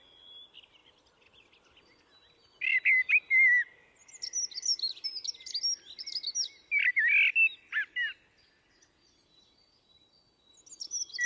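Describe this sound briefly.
Eurasian blackbird singing at night.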